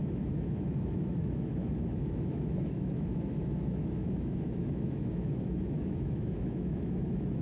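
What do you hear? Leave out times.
Steady engine and airflow noise inside a passenger airliner's cabin on its landing approach.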